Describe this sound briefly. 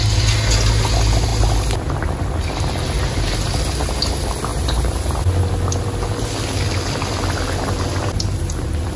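Battered banana fritters deep-frying in hot oil in a wok.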